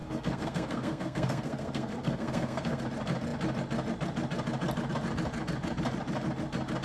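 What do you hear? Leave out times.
Brother SE625 embroidery machine: a few single clicks.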